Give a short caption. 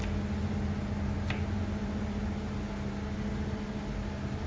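Kitchen knife cutting green chili peppers on a cutting board.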